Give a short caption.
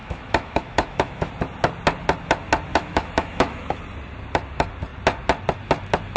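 Meat cleaver chopping raw meat into mince on a thick wooden chopping board.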